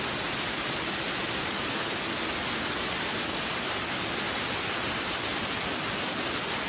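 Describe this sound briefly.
Rushing water of a mountain waterfall and its stream, a steady even rush.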